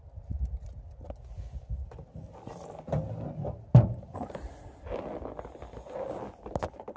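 Metal lid of a Char-Griller barrel charcoal grill shut with a single loud clunk about three and a half seconds in, among smaller knocks and handling rustles; after it come crunching steps in snow.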